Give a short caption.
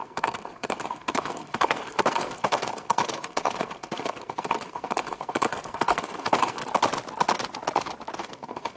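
Horse hooves clip-clopping on a hard surface in a quick, dense rhythm that swells and eases several times.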